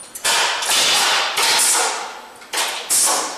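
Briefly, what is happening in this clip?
A metal-framed door is cycled in a test rig, banging repeatedly: clusters of loud clattering impacts with a short metallic ring.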